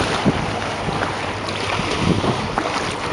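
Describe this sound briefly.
Wind buffeting the microphone over choppy water splashing in uneven surges, with a boat's engine running under the noise.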